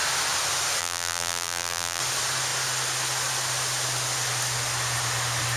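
Steady road traffic noise: an even rushing hiss with a low hum underneath.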